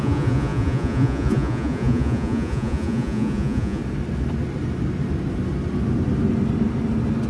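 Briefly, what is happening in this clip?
Carver S+ electric tricycle heard from the driver's seat.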